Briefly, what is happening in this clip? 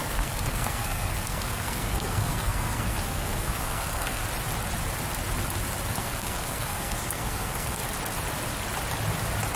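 Heavy rain falling steadily on window glass, an even hiss of drops.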